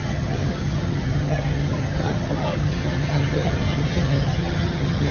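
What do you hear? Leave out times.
Steady low engine hum from parked food trucks, under indistinct crowd chatter.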